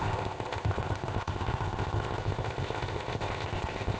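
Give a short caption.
Yamaha dirt bike engine running, with the throttle blipped several times so that the revs rise and fall again.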